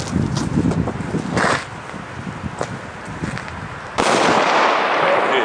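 A Di Blasio Elio Cobra P1 firecracker going off with a single loud bang about four seconds in, followed by a reverberating tail.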